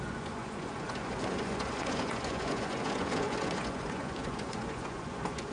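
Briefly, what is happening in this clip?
Steady heavy rain falling, with scattered sharp raindrop ticks against the window glass.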